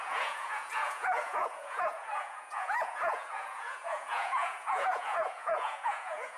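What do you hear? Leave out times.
A pack of hunting dogs barking and yelping without pause, many voices overlapping.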